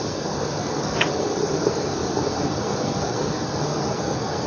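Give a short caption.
Scattered sharp metallic clicks and clinks of a heavy steel snap ring and snap ring pliers being worked onto a hydraulic cylinder pin, seating the ring in its groove.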